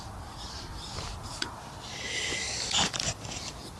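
Fishing pole being handled while a fish is played: a single sharp click about one and a half seconds in, a short scrape, then a quick cluster of knocks about three seconds in, over a low steady rumble.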